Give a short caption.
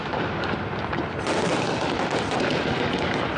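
Fireworks display: aerial shells bursting in a dense, continuous string of booms and crackles.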